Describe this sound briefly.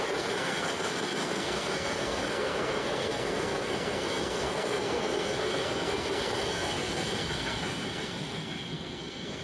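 Freight cars of a Canadian National manifest train rolling past close by, their wheels clattering steadily over the rail joints.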